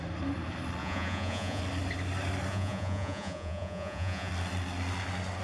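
Racing trucks' turbodiesel engines running at speed, a steady deep engine drone from several trucks under broad track noise.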